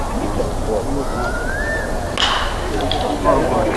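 Low murmur of a ballpark crowd, then a bit over halfway one sharp crack of a bat hitting a pitched ball, with a short ring after it.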